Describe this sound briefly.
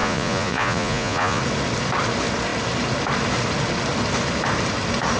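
Steady sizzle of food cooking in a pot on the stove. Over it come sharp knife taps on a cutting board as tomatoes are cut up: a few scattered taps early.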